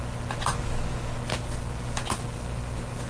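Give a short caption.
Trading cards being flipped through by hand.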